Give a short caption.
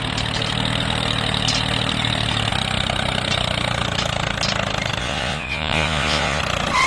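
A vehicle engine running steadily.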